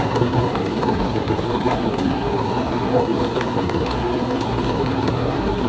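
Steady mechanical whirring and clatter with an electrical hum, typical of a home-movie film projector running, with faint voices behind it.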